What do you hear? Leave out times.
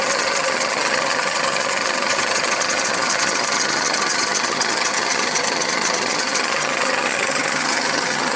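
35mm film projector running with film threaded through its sprockets and rollers, a steady mechanical running sound with a held hum-like tone.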